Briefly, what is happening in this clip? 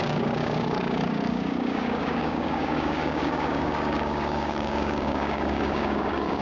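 Bölkow Bo 105 C helicopter flying aerobatic manoeuvres: steady rotor and turbine noise with a faint high whine, its pitch sliding down and back up several times as the aircraft loops and rolls.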